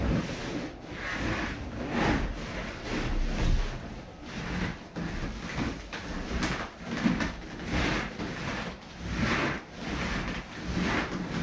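Inflated latex balloons rubbing against each other and against a fursuit under a person's shifting weight, in irregular swells about once a second.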